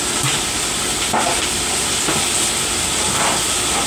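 Corned beef hash sizzling quietly in a skillet turned up to high heat, with a few brief knocks of utensils against the pan or plate, the clearest about half a second and one and a half seconds in.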